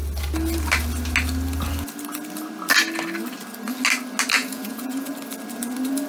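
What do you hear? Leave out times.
Balls of sausage meat thrown into a stainless steel sausage stuffer canister, landing with about a dozen sharp, irregular knocks against the metal.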